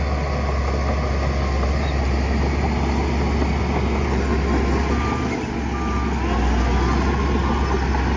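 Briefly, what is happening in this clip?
Heavy diesel earthmoving machinery running steadily with a deep rumble.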